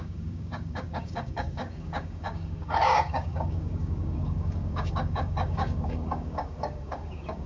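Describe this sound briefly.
Mother hen clucking steadily to her chicks.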